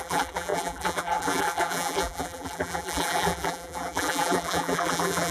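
Brown kraft-paper mailer being torn open by hand along its tear strip: continuous crackling, crinkling paper with short ripping sounds.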